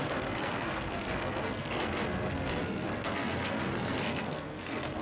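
Hydraulic excavator with a demolition shear working on a railway car's sheet-metal roof: a loud, steady, dense noise of the machine running hard, with occasional faint knocks.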